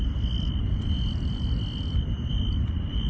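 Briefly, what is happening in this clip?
Crickets and other night grass insects chirping: one steady pulsing chirp holds throughout, while higher trills come and go above it over a low rumble.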